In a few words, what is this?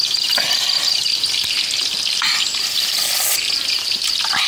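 knife chopping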